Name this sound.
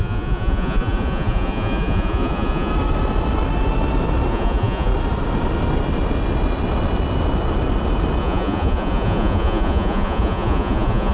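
motorcycle wind noise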